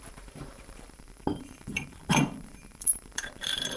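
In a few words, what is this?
metal lathe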